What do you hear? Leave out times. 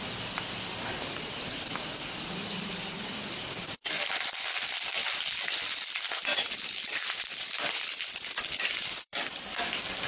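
Dried red chillies and seeds frying in shallow hot oil in an iron wok: a soft, steady sizzle with fine crackling.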